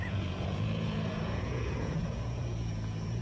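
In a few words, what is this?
vehicle engine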